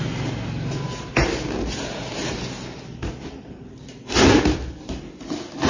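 A black kitchen storage rack being pushed back into its torn packaging: rustling and scraping with a sharp knock about a second in, and a louder scrape-and-knock about four seconds in as it slides into place.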